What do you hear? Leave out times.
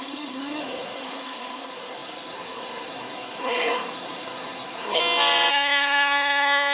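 Freight locomotive air horn sounding for a grade crossing as the train approaches.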